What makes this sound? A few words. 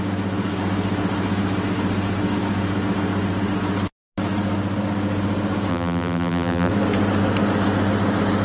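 washing machine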